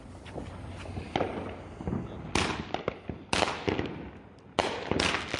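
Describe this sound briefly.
Boomer 'Sexy Girl' 200-gram firework cake going off. It starts with a hiss and a few sharp pops.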